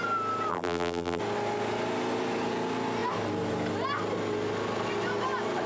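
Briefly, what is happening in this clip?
Tank engine running loudly and steadily, its pitch shifting a few times, with children's voices calling out over it.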